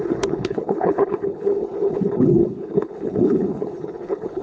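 Muffled underwater sound picked up by a camera just below the surface of a lake: a low, uneven gurgling rumble with scattered small clicks and ticks, and two sharp ticks close together near the start.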